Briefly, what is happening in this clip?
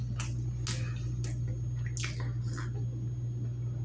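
Close-miked wet mouth sounds.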